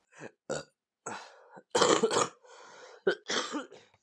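A person making short, throaty, burp-like sounds in several separate bursts, the loudest and longest about two seconds in.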